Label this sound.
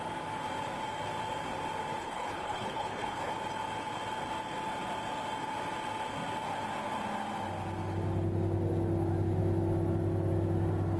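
crane engine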